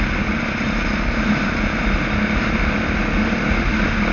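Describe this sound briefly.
Off-road motorcycle engine running under way on a paved road, heard from on board the bike itself with wind rushing past.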